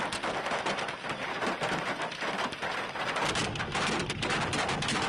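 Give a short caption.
Heavy hailstorm: hailstones clattering down in a dense, unbroken rattle of impacts over the hiss of rain.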